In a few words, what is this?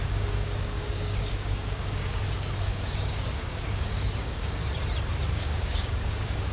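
insect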